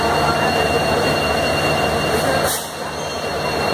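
Locomotive running steadily at close range, a continuous low hum under a broad noisy rumble, with a brief dip in level nearly three seconds in.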